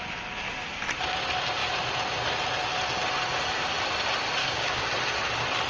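Bachmann OO gauge model diesel shunters hauling wagons round the track: a steady running noise of wheels and small electric motors, with a faint even whine. It gets louder about a second in, as the trains pass close by.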